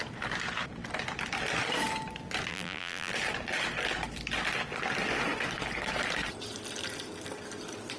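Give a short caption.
Cardboard boxes and plastic packets being handled and opened on a countertop.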